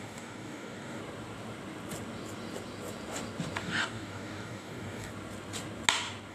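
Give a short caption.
Knife slicing through a peeled watermelon on a cutting board: scattered short crunches and clicks over a steady low hiss.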